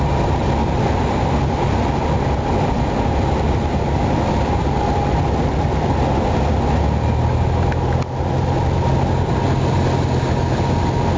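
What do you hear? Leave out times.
Piston engine and propeller of a single-engine light aircraft droning steadily, heard inside the cabin during the descent to the runway.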